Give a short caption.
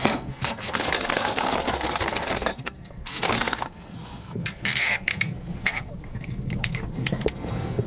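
Fishing gear being handled by hand: an oar and a perforated metal fishing platform knocked and moved about, giving irregular knocks and clatters.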